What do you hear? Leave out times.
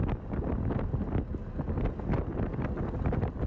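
Strong wind buffeting the microphone over a loud, steady low rumble, with irregular gusts throughout.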